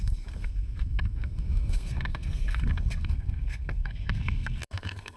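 Wind rumbling on the action camera's microphone, with scattered clicks and scuffs over it; the rumble drops out abruptly about four and a half seconds in.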